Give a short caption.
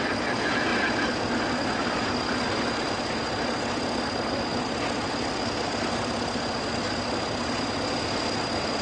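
Small vertical-boiler steam shovel working.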